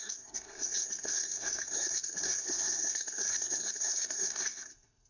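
Brother hand-cranked sewing machine stitching cloth as the crank wheel is turned, its needle and mechanism running with a rapid clatter that stops suddenly near the end.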